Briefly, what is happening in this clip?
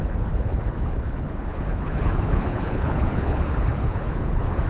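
Wind buffeting the microphone as a steady low rumble.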